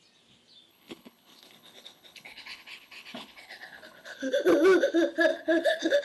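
A young child's voice making rapid, repeated wordless vocal noises that waver in pitch. It sets in about four seconds in and is loud through the end.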